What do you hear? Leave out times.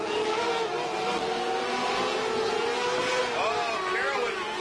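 Several small race-car engines running laps together on a dirt oval. Their overlapping pitches rise and fall as the cars accelerate down the straights and back off for the turns.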